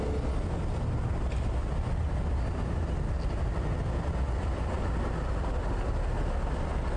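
Steady low rumble of engine noise, loud and even throughout, with no separate events standing out.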